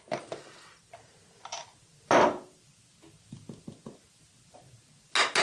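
Hand coffee grinder and its catch jars being handled and set down on a countertop: one solid knock about halfway through, a few faint ticks, then four quick sharp clicks near the end.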